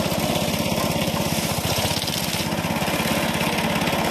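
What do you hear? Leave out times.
Small petrol engine of a wheeled push brush cutter running steadily under load, its horizontal blade, bent down at the tips, spinning through grass and scraping the topsoil to cut, weed and till in one pass.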